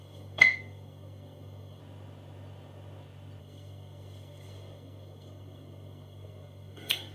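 A person sipping from a beer glass over a steady low hum. About half a second in there is a single sharp click with a brief ring, as the glass meets the lips, and near the end a short breathy sound.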